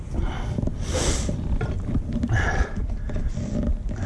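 A person breathing heavily, winded from hiking uphill: three loud breaths a second or so apart, over a steady low rumble on the microphone.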